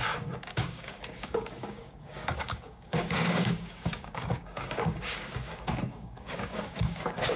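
A laptop being set down and slid on a wooden desk, with light rubbing and a few small knocks as it and a portable monitor are handled. The loudest sound is a short scrape about three seconds in.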